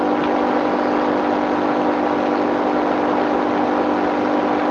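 Steady, unchanging hum with a faint hiss: room tone.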